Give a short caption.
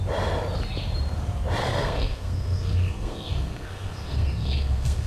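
Birds chirping in short high calls, many of them dropping in pitch, over a steady low rumble.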